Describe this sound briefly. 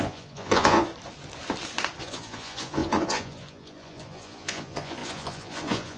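Plastic bubble wrap crinkling and crackling as scissors cut into a tightly wrapped parcel and hands pull the wrap apart, in irregular snips and rustles.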